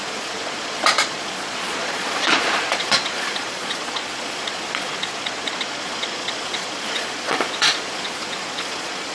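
iPad mini's on-screen keyboard clicking as a Wi-Fi password is typed: a run of faint, quick ticks, about three a second, from about three and a half seconds in until about nine. A few sharper knocks and taps come through as well, the loudest about two seconds in.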